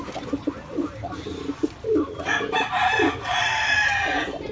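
Domestic pigeons cooing in short repeated calls at the nest bowl. About halfway through, a rooster crows once for about two seconds and is the loudest sound.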